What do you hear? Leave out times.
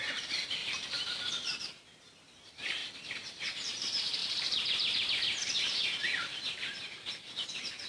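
Songbirds singing: long phrases of fast trills and quick down-slurred notes, broken by two short pauses.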